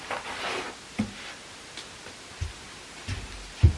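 Fabric-covered panels of a folding storage ottoman being handled and set down: several separate light knocks and thumps with a short rustle in the first second, the loudest thump near the end.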